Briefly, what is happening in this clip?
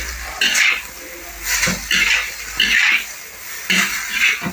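Noodles and vegetables being stir-fried in a wok, with a spatula scraping and tossing them against the pan over a light sizzle.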